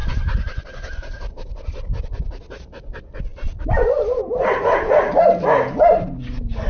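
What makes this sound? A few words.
dog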